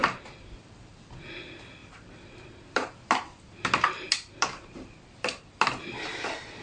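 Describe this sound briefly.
Metal spoon and fork clicking and scraping against each other and against a plastic tub while croquettes are turned in beaten egg. Irregular sharp clicks, some with a brief ring.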